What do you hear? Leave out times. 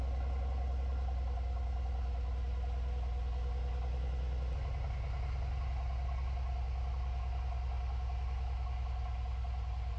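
2019 Mercedes-AMG C63's twin-turbo 4.0-litre V8 starting up.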